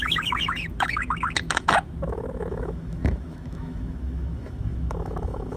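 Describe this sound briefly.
Pet budgerigar chirping and warbling close up.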